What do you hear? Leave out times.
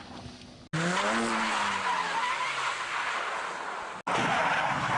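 Rally cars sliding on loose gravel, tyres skidding amid noisy rushing.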